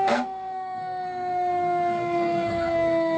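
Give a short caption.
Fire engine siren sounding in a long, steady wail whose pitch falls slowly.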